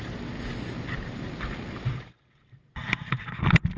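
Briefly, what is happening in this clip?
Steady wind rushing on the camera microphone.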